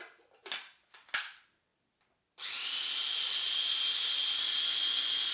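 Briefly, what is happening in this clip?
A few short knocks as the small electric food processor is handled.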